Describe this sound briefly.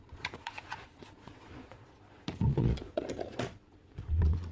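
Plastic clatter and knocks of cordless-clipper parts being handled on a workbench: the battery charger and battery pack picked up and moved.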